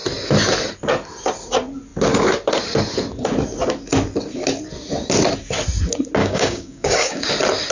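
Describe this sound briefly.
Cardboard jigsaw puzzle pieces being handled on a tabletop: irregular clicks, taps and light scrapes as they are picked up, slid and set down.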